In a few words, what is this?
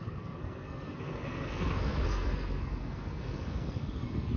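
road traffic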